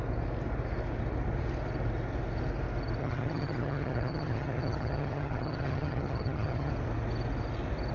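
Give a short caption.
Outdoor background.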